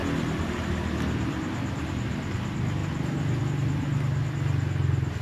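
Domestic cat purring steadily, a low, fast-pulsing purr that grows a little louder in the second half: the purr of a relaxed, comfortable cat.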